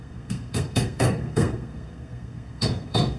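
A plastic spoon knocking against a pan to shake butter off into it: a quick run of about five knocks, then two more near the end.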